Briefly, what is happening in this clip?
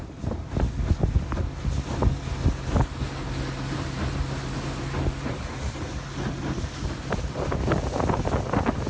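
A small motorboat's engine running with a steady hum, with wind buffeting the microphone.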